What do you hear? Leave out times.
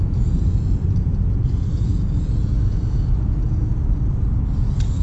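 Small electric motor and gears of a Tamiya Dual Rider RC trike whining in repeated bursts, the pitch rising and falling as it speeds up and slows around the course. Under it is a loud, steady low rumble.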